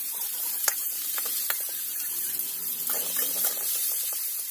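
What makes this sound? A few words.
frying food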